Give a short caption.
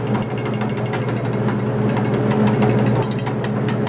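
Metal spatula clicking and scraping on a teppanyaki griddle as fried rice is worked, over a steady low hum.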